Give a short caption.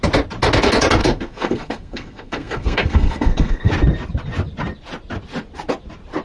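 Hand plastering with Rotband gypsum plaster: tools scraping and tapping on the wall in irregular strokes.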